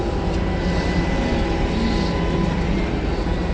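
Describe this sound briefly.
Steady drone of a running engine.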